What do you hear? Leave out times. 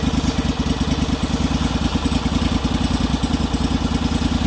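Portable bandsaw sawmill's gasoline engine running steadily at an even pitch.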